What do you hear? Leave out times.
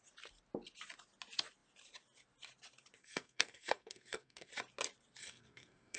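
A deck of tarot cards is shuffled by hand.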